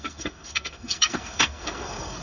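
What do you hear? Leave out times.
Hammer and steel tyre levers clanking against a tractor tyre's steel rim as the tyre is broken off.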